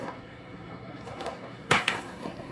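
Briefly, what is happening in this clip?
A monkey's hands splashing and scrubbing in soapy water in a plastic toy sink, with a run of short splashes and knocks against the plastic basin.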